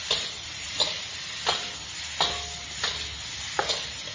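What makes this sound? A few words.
stir-frying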